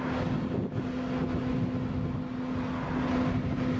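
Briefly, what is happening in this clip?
Diesel engines of asphalt road rollers running steadily. First comes a Hamm tandem drum roller.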